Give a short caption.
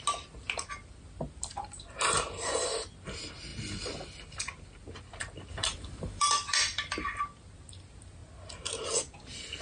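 A metal spoon clinking and scraping against a glass food container, many short clinks with a brief ringing note, between close chewing and mouth sounds of a person eating eggs.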